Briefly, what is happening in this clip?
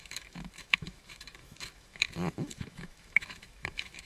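Underwater sound through a camera housing: irregular crackling clicks and light knocks.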